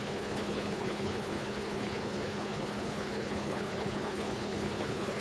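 Steady mechanical hum with a low, even drone, with a short click near the end.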